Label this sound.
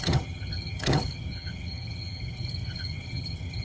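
cricket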